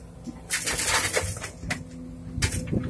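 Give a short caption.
Sumitomo SH210 excavator's diesel engine running steadily while a bucketload of soil is tipped into a dump truck's bed.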